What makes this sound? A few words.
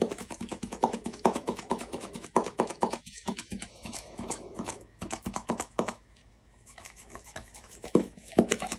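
dog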